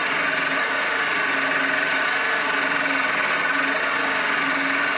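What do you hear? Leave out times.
Homemade table saw, a power saw mounted under a wooden bench top, running loud and steady while a board held upright in a jig is fed through the blade to cut a tenon.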